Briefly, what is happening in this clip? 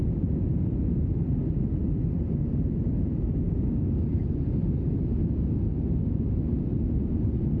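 Steady cabin noise of a jet airliner in flight: engine and airflow heard through the fuselage as an even, unchanging rush, heaviest in the low end.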